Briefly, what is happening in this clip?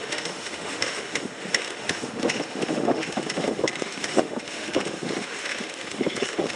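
Choppy water slapping and splashing against a small inflatable boat's hull as it is paddled, in an irregular run of small knocks and splashes.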